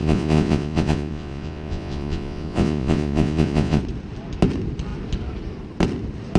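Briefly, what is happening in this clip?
Aerial fireworks bursting.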